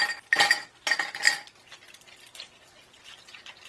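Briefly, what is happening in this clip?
Glass kitchenware and liquid being handled: a drink poured into a glass pitcher, sharp clinks against glass.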